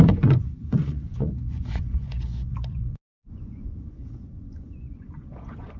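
Several hollow knocks and clunks on a canoe hull, loudest just after the start, then a sudden cut to a steady low rumble.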